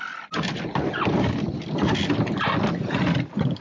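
Canoe being pushed through dense dry marsh grass, the stems scraping and rustling along the hull in a dense, crackling rush that starts about half a second in.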